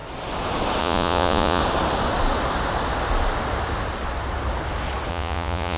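Surf: small waves washing up on a sandy beach, a steady rushing hiss of water that fades in at the very start.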